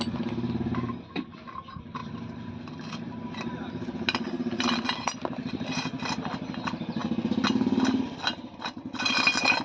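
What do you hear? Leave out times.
Metal clicking and rattling as a homemade threaded-rod screw clamp is worked by hand, the rod and nut turned and steel pieces shifted on the jig.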